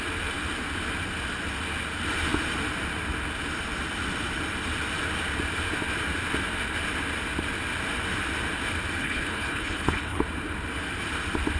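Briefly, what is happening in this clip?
Steady wind rushing over the microphone during a fast downhill run on a mountain road, with a few short sharp clicks and knocks here and there.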